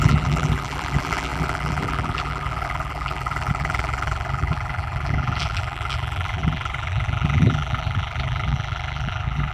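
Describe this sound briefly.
Swaraj 841 diesel tractor engine running steadily while pulling a seed drill.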